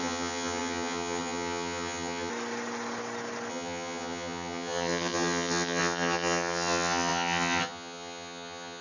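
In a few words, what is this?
rice transplanter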